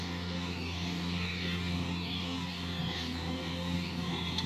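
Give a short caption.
Kubota DC70 rice combine harvester's diesel engine running steadily under load while harvesting, a constant even drone with no change in speed.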